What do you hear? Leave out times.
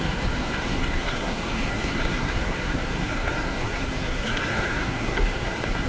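Kayak paddling in calm shallow water: soft paddle splashes and drips over a steady hiss of water and wind, with a few faint clicks from the paddle.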